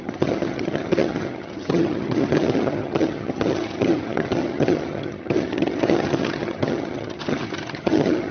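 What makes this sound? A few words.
fireworks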